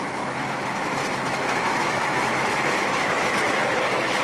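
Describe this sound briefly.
Miniature park train running along its track, heard from a riding car: a steady rumble and rattle of the wheels on the rails, growing a little louder as it goes.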